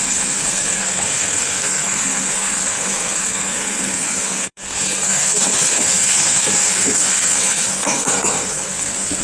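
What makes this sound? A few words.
frying pan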